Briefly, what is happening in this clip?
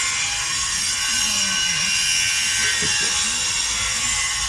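A small motor or engine whining steadily at a high pitch.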